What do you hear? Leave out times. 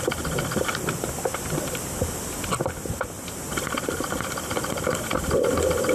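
Underwater ambience picked up by a camera in its housing: a steady hiss scattered with short sharp clicks and crackles.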